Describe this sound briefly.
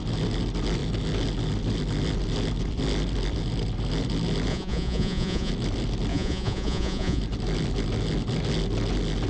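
Bicycle rolling over cobblestones: a steady, loud rumble and rattle.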